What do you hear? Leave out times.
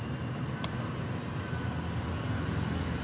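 Street traffic: a steady hum of passing vehicles.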